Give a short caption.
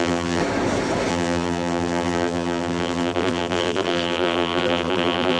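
Diesel locomotive running along the track with steady wheel-and-rail noise and clicking over the rail joints.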